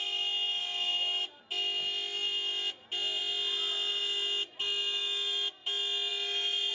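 Car horn honking in five long held blasts, each a second or more, with short breaks between: celebratory honking as a decorated wedding car arrives.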